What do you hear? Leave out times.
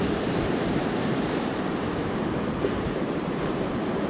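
Ocean surf washing over a rocky shore, a steady rushing, with wind buffeting the microphone.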